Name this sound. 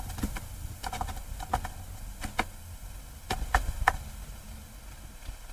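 stylus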